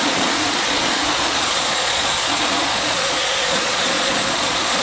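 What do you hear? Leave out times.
Festool Rotex random orbital sander running on a mahogany door, a steady whir and hiss.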